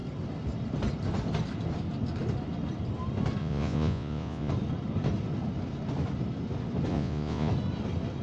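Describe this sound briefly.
A train running at speed, heard from aboard, its wheels clattering over the rail joints in a rapid, uneven run of clicks over a steady low rumble.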